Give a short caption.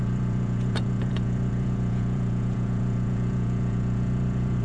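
Small gasoline generator engine running at a constant speed, a steady drone that does not change, with a few light clicks and knocks from the boat deck.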